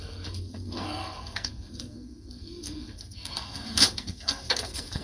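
Pigeons cooing in a loft, with a sharp knock about three and a half seconds in and another near the end.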